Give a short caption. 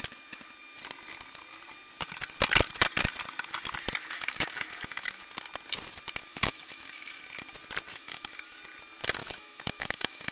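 Metal parts of a flat-pack IKEA Vittsjö shelf frame clicking, knocking and rattling as they are handled and screwed together, an irregular run of quick, sharp clicks with a few louder knocks.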